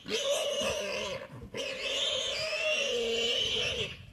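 An animal squealing loudly and almost without stopping, its pitch wavering, broken by two short pauses. These are the distress squeals of prey caught by a leopard.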